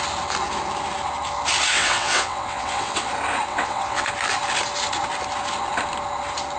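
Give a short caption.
Old paper banknotes being handled and shifted on a pile.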